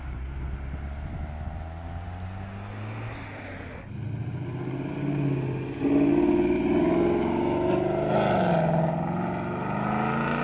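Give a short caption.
Car engines accelerating hard.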